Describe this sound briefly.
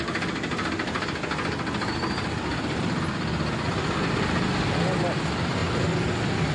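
Busy market-street traffic heard from a moving two-wheeler: engines running close by, road and wind noise, and scattered voices of the crowd.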